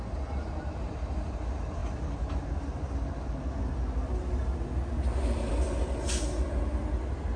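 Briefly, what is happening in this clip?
A light-engine consist of CN diesel locomotives passing close by with no train behind, a steady heavy engine rumble that grows louder as the units go past.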